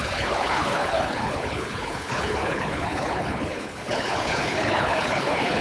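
Strong storm wind rushing and buffeting the microphone, steady, with a brief lull about three and a half seconds in.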